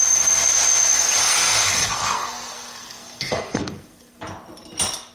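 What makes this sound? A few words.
electric drill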